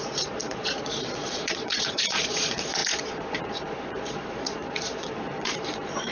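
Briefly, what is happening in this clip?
Trading card packs and cards being handled: scattered short rips, crinkles and clicks of foil wrappers and card stock, loudest in a few clusters.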